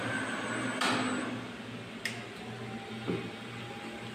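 Hinged sheet-metal front panel of a controller cabinet being handled and swung open: a sharp knock about a second in, then a lighter click and a duller knock, over a steady hum of machinery.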